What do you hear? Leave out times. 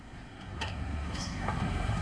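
Light metallic clicks and clinks from small steel kick-starter parts (pinion gear, spring, shaft) handled and seated by hand in a scooter's CVT cover. They come in two busy spells, with quieter gaps between.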